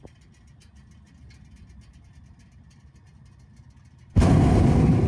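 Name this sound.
inflator fan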